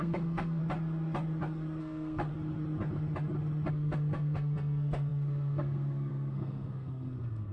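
Peugeot 106 race car's 1.4-litre four-cylinder engine running hard at a nearly steady high pitch, heard from inside the stripped cabin, with many sharp clicks and knocks over it. Near the end the engine note drops briefly, then rises again.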